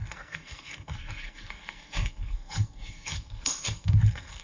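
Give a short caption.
Hands kneading and pressing glitter slime in a glass baking dish: irregular wet crackles, pops and squishes.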